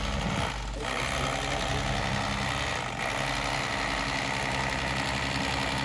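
Corded electric fillet knife running steadily as its blades saw through a speckled trout, easing off briefly about one second and again about three seconds in.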